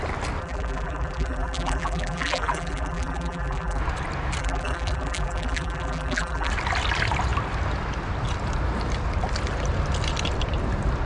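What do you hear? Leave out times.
Shallow stream water running and trickling.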